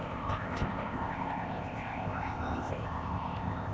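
Steady murmur of a ballpark crowd, with a few faint, drawn-out voices calling out.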